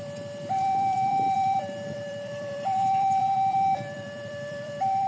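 A two-tone siren alternating between a lower and a higher pitch, each held about a second, the higher one slightly louder, over a steady low rumble.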